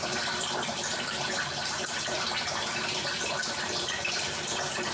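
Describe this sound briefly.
Chicken adobo sizzling steadily in a nonstick wok over a gas flame.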